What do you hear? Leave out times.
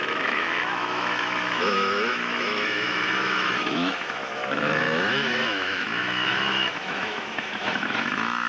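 Yamaha PW50 mini dirt bike's small two-stroke engine, revving up and down repeatedly as it pushes through mud and water, with voices and laughter over it.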